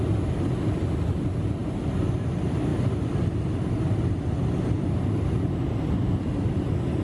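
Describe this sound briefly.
Boeing 747 cabin noise on approach with flaps extended: a steady roar of engines and airflow, with a faint high whine above it.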